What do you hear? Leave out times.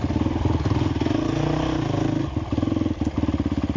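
Enduro dirt bike engine running at low revs at slow trail speed.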